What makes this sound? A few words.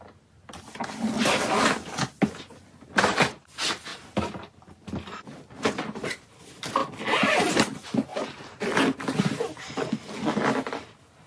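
rustling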